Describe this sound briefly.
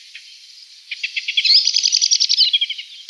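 European greenfinch nestlings begging with rapid, high chirping as a parent feeds them at the nest.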